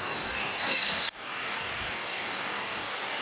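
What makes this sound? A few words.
train wheels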